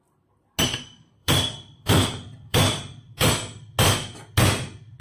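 A brass pestle hammering the spine of a cleaver to drive it through a tough fish head on a wooden chopping board: eight hard strikes, about one and a half a second, starting about a second in, each with a brief metallic ring.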